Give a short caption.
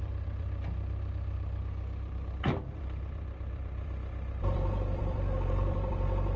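Diesel engine of a JCB 3DX backhoe loader running steadily, with a few sharp knocks.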